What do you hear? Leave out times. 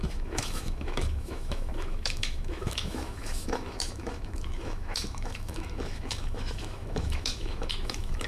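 People eating by hand: crunchy bites and chewing, with many sharp, irregular crunches.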